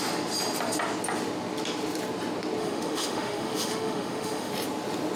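Eating at the table: a spoon and chopsticks click against a ceramic rice bowl and plate, with bites into tempura, heard as scattered short sharp clicks over a steady low background hum.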